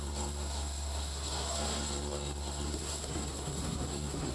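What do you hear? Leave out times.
Mikado Logo 550 SE electric radio-controlled helicopter in flight, heard from a camera on its tail boom: a loud, steady buzz of main and tail rotors with motor whine.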